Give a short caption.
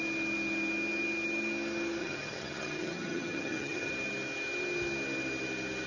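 Eureka Rotomatic Power Team 1743A canister vacuum cleaner running with its power head on carpet: a steady motor hum with a high whine, its pitch shifting slightly as the nozzle is worked back and forth.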